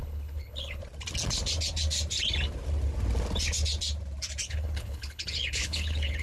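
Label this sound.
budgie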